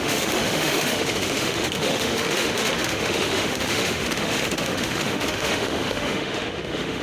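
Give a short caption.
Wind rushing over the microphone of a camera mounted on a moving motorcycle, with the motorcycle's engine running underneath.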